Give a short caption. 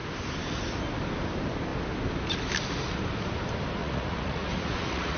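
Steady rushing of water pouring over a small waterfall.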